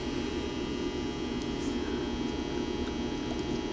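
A steady low hum of background noise with no clear events in it.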